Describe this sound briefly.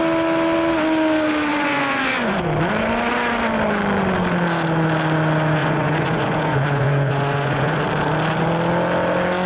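Yamaha YZF-R1 inline-four engine heard from on board the bike at speed, with wind rushing past.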